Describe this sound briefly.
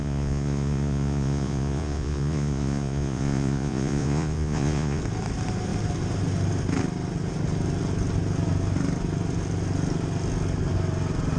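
Quarter midget race car's small single-cylinder engine running steadily at racing pace, heard from onboard, with a few short sharp knocks.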